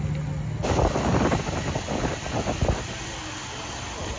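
Rushing wind and road noise during a bike ride. A louder, gusty rush starts suddenly about a second in and eases after about three seconds.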